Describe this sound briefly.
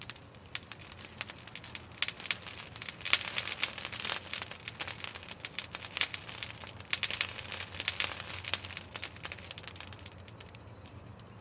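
Charcoal catching in a chimney starter lit with paper, crackling and popping irregularly as it throws sparks.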